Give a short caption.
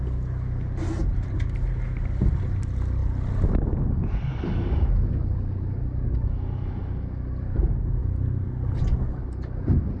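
A boat's engine running with a steady low hum, under wind buffeting the microphone, with a few short knocks along the way.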